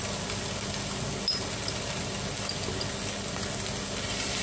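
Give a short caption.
Shredded chicken with spices sizzling in a hot pot as it is stirred.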